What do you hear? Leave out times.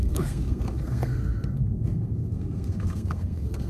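A steady low rumble of wind buffeting the microphone, slowly easing off.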